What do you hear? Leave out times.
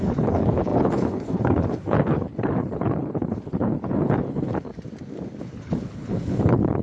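Wind buffeting the phone's microphone outdoors: loud, irregular gusts of rumbling noise that rise and fall throughout.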